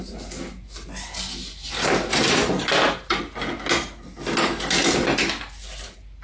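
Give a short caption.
A bundle of white clothes hangers with metal hooks being handled and unwrapped: repeated clattering and clicking as the hangers knock together, with rustling of packaging.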